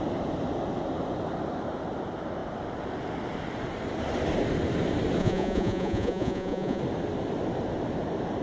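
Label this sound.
ocean surf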